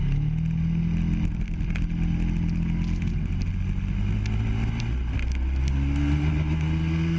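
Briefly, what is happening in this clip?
Biland SA250 racing kart's four-stroke engine heard onboard.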